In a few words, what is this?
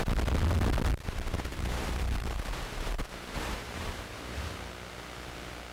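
radio static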